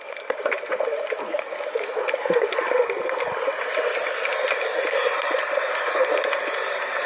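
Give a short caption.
Underwater audio from a camera housing.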